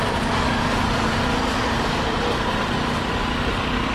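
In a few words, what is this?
road traffic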